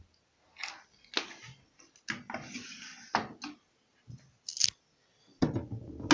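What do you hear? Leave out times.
Handling noises of plastic laundry-detergent bottles and fabric: scattered rustling and sharp plastic clicks.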